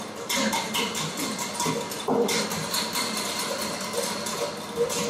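An egg being beaten in a bowl: the utensil taps against the bowl in light, irregular clicks, several a second.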